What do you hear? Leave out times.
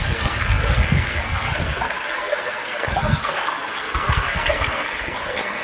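Shallow stream trickling and running over rocks as a steady rush of water.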